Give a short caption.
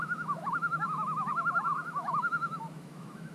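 Wild animal calls across the lake.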